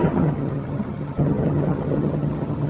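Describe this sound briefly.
Torrential rain pouring down steadily.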